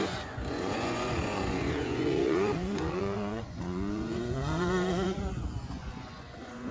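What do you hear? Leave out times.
A small dirt bike's engine revving as it pulls away, its pitch climbing and dropping several times as the throttle is opened and eased off through the gears.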